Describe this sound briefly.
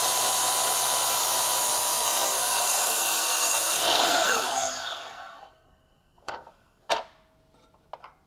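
DeWalt sliding compound miter saw running and cutting a 45-degree miter through a hardwood molding.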